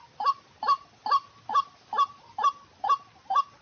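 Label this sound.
waterhen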